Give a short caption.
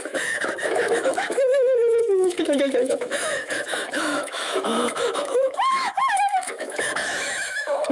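A woman's voice squealing, whimpering and laughing nervously in high, swooping cries, without words, interrupted by frequent short clicks.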